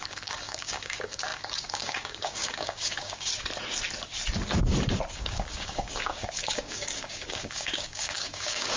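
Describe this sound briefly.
German Shepherd licking and chewing scraps off a wooden board, with scattered wet clicks and crunches from tongue and jaws. One loud, low thump comes late on.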